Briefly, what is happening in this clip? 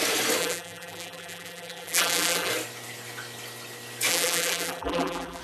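Water running from a tap into a bucket. After a few short bursts of rushing water.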